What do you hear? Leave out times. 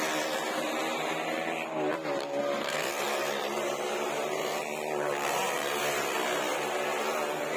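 Several motorcycle and small-car engines running and revving together as they circle the wall of a wooden well-of-death drum. Their pitches overlap and keep rising and falling.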